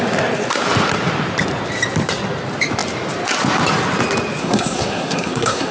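Badminton rally: sharp racket-on-shuttlecock hits about every second, with players' shoes squeaking and thudding on the court mat, heard in a large hall.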